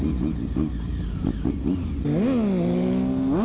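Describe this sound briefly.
Triumph Speed Triple 1050's three-cylinder engine, heard from the saddle with wind rush.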